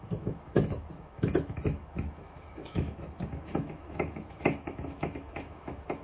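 Small screwdriver turning screws into an airsoft pistol's plastic frame: a run of irregular light clicks and taps, with one louder knock near the end.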